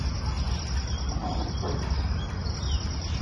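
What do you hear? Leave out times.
Insects chirring steadily in the grass over a low steady rumble.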